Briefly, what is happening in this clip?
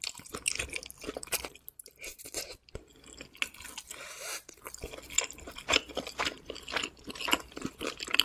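Close-miked chewing of homemade pizza: crust crunching and wet, sticky mouth sounds in quick trains of crackles, with a few short pauses.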